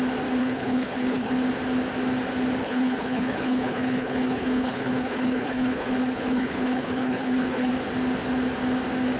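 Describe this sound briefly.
Steady pulsing hum inside a passenger train carriage as it pulls slowly away from a station.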